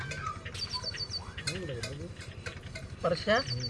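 A small bird chirping: two short runs of quick, high notes, about a second in and again near the end.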